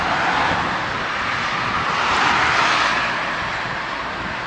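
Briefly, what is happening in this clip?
Airbus A320 jet engines at go-around thrust as the airliner aborts its landing and climbs away.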